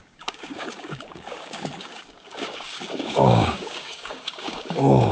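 Water splashing as a hooked pike thrashes at the surface close to the bank, with two louder surges about three and a half and five seconds in.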